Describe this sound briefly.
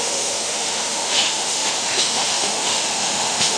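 Pocket tissue packing machine running: a steady hiss, with a few faint ticks.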